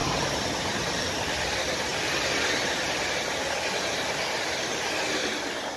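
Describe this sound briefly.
A DB Regio class 440 electric multiple unit passing close at speed.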